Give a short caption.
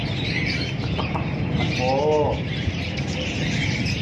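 Many caged birds chirping and twittering without a break.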